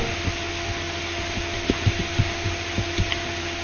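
A pause with no speech: a steady low hum in the background and a few faint, soft low knocks scattered through it.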